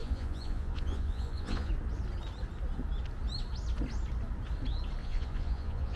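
Small birds chirping repeatedly, quick short high notes coming every fraction of a second, over a steady low rumble.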